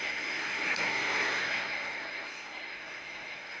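Hot-air rework blower hissing steadily as it heats a phone's glass back cover to soften the adhesive underneath, a little louder in the first two seconds and then easing. A single sharp click about a second in.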